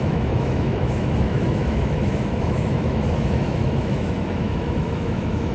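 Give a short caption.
SBS Transit C951 Downtown Line metro train running, heard from inside the passenger carriage: a steady, loud rumble of wheels and running gear with a few steady whining tones over it.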